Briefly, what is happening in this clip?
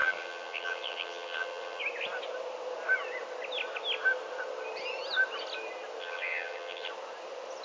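A dense outdoor chorus of birds calling, many short calls overlapping without pause, over a steady low hum.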